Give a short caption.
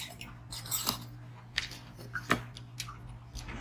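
Chunks of ice being bitten and crunched in the mouth: irregular sharp cracks and crunches.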